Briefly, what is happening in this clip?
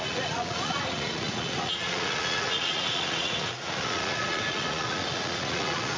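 Busy street traffic of motor scooters and cars running past steadily, with horns honking.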